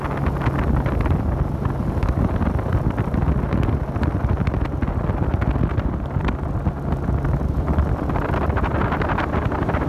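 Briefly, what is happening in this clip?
Wind buffeting the microphone on a moving motorboat, over the steady running of the boat's engine.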